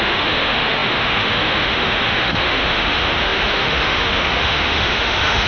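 Steady rushing noise, with the whine of a small quadcopter's propellers rising near the end as it flies low and close by.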